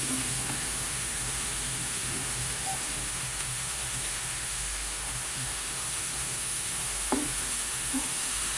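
Tomato masala with green chillies sizzling in oil in a non-stick frying pan while a spatula stirs and mashes it, the tomatoes cooked down to a paste. A couple of brief knocks come about three-quarters of the way through.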